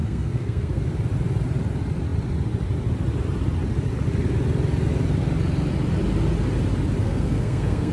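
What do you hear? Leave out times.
Motorcycle engine running steadily at riding speed, heard from the pillion seat, with road and wind noise and the hum of surrounding traffic.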